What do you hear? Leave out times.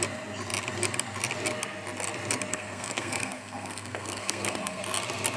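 IKEA SY sewing machine running with its covers stripped off, the exposed mechanism clattering steadily in a fast, even rhythm over a low motor hum.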